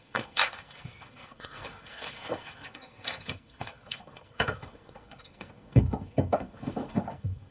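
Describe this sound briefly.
Scattered light knocks and clicks at an irregular pace.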